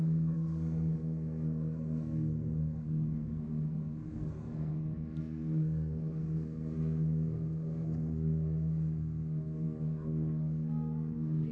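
Small tour boat's engine running steadily under way, a constant drone at an even pitch.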